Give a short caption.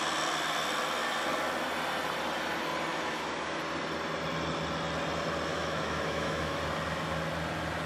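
Kubota M6040SU tractors' diesel engines running steadily under load as one tractor tows another through mud.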